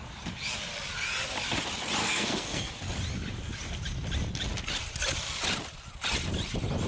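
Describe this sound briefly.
Arrma Fireteam 1/7 RC truck's brushless electric motor whining up and down as it drives over loose dirt and rock, with tyres scrabbling and spraying dirt.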